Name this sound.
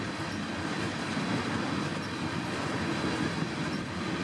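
freight train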